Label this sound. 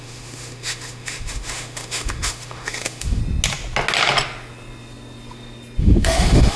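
lathe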